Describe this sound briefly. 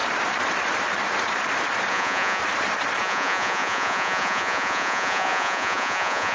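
Opera audience applauding steadily.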